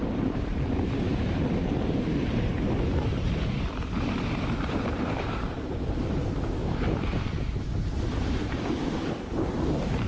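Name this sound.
wind noise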